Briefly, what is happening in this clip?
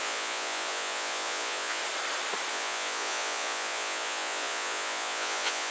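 Steady outdoor ambience: an even hiss with a thin, high insect buzz above it, unchanging throughout.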